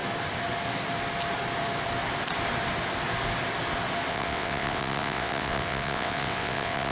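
Steady mechanical hum and rush with a faint constant whine, like ventilation or engine noise, broken by two faint clicks about a second apart.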